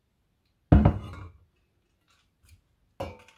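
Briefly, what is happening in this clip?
Stainless steel sieve and wet lemon and ginger being handled over an enamel jug while straining lemon-ginger tea.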